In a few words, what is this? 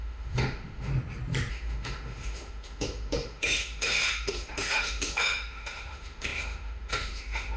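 cutlery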